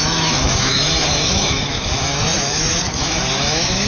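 Several radio-controlled short course trucks racing, their motors whining and buzzing in overlapping pitches that rise and fall as they speed up and slow down through the track.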